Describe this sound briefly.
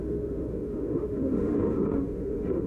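Doosan DX140 crawler excavator's diesel engine running steadily under hydraulic load, heard from the cab, as the bucket digs into and dumps rock and soil.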